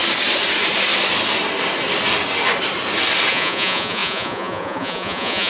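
Thin plastic hair cap crinkling and rustling as it is stretched and pulled on over the head, an uneven rustle that dips briefly near the end.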